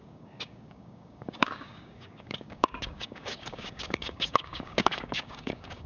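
Pickleball rally: paddles strike the hollow plastic ball with sharp pocks, single hits about a second apart at first, then a quick run of hits and court shoe steps in the second half as the players trade shots at the net.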